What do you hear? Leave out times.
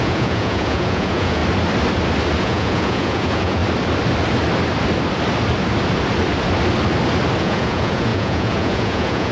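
Steady, even rushing of a flowing river's current, unbroken throughout.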